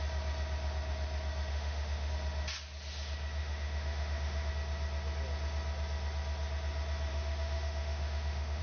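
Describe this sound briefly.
Loud, steady low drone of an idling diesel train engine, with a few steady higher tones over it.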